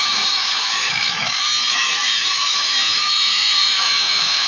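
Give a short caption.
Angle grinder grinding on the cracked steel plate of a concrete mixer's frame, grinding out the crack for repair.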